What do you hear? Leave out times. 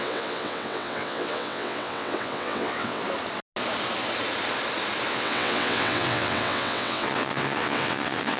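Street traffic on a wet road.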